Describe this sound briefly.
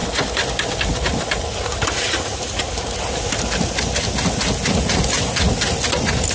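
Pork ribs and sausages sizzling and crackling on a charcoal grill.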